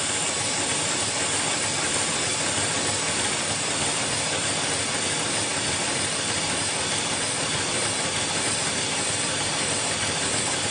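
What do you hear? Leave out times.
HIGHTEX 71008 heavy-duty programmable pattern sewing machine running steadily as it stitches its programmed pattern through thick, dense rope with heavy size 277 thread. It makes an even, hissy mechanical whir with no break.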